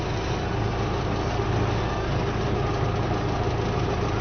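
A tractor's diesel engine running steadily under way, pulling a rotary hay rake.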